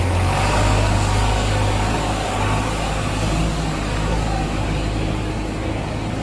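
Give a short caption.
Diesel engine of a JCB 3DX backhoe loader running under working load, its note shifting as the machine drives and moves the loader arm.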